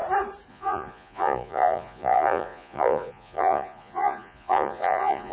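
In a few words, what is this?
dog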